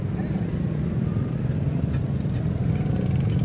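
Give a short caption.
Steady low rumble of motorcycles and road traffic with voices mixed in, the ambience of a roadside street market.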